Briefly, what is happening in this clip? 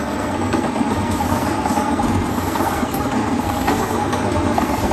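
Colamark A117 drum-wrap bottle labeling machine.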